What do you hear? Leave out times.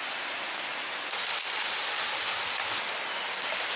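Outdoor background noise with a faint steady high-pitched tone and scattered sharp clicks and knocks.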